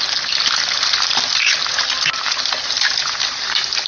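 Eggs and strips of canned ham frying in hot oil in a pan: a steady sizzle with many small crackling pops and a few louder spits.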